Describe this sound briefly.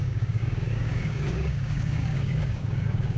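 Engine of a small open-backed vehicle running with a steady low rumble while driving, heard by a rider in the back.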